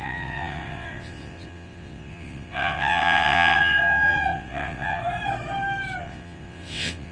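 Roosters crowing, with the loudest crow about two and a half seconds in and a shorter one right after it.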